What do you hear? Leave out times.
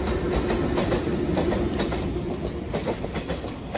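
Freight train of tank wagons passing behind a blue electric locomotive, wheels clattering steadily over rail joints.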